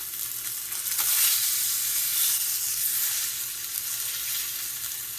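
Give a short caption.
Dry-aged ribeye sizzling in hot fat in a cast iron skillet.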